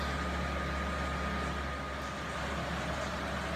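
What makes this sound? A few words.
shower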